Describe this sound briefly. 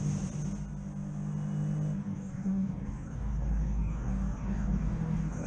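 BMW E36 323i race car's 2.5-litre straight-six, heard from inside the cabin under race load, its revs climbing and falling through gear changes and braking.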